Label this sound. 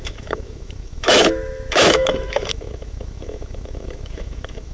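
airsoft gun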